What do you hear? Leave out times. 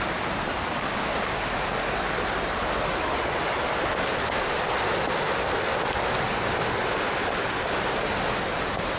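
Steady rush of a river in flood, high water running fast. A few light clicks stand out over it here and there.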